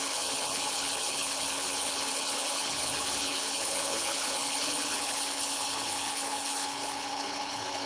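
Cordless screwdriver running steadily at low speed, turning a thin twist bit held in a keyless hex-shank drill chuck adapter as it drills through a thin wooden stick.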